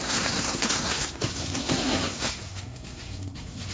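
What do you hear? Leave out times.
Clear plastic wrap crinkling and rustling as it is pulled and peeled off a rolled canvas.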